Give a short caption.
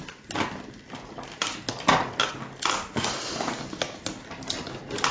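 Screwdriver prying and scraping at a plastic pin connector strip on a circuit board, making a run of irregular clicks and scrapes as the part is worked loose.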